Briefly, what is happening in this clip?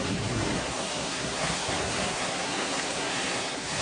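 Surf breaking on a sandy beach, with wind gusting on the microphone as a low rumble.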